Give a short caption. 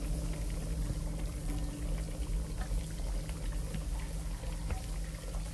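Water pouring onto an open umbrella and splattering off it into a full bathtub, a steady hiss with scattered drips. A steady low drone runs underneath.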